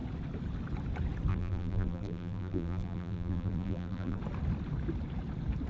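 Wind buffeting the microphone out on open water: an uneven low rumble, with a few faint ticks scattered through it.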